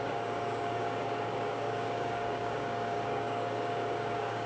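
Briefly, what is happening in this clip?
Cooling fans of a ToolkitRC M8D charger and an EFuel 1200 W power supply running steadily under a charging load of about 1000 W: a steady whirring hiss with a constant mid-pitched tone and a low hum beneath it.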